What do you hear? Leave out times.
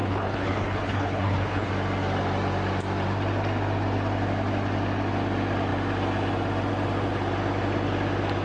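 Hitachi EX50 mini excavator's diesel engine running steadily while the boom and bucket dig.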